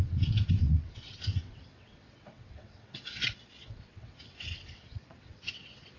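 Metal garden rake dragged through dry soil in a few short strokes, its tines scraping and clinking, the loudest stroke about three and a half seconds in. A low rumble fills the first second.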